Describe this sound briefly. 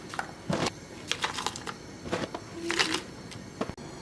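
Crisp nurungji (scorched rice crust) being broken by hand and dropped into a pot of water.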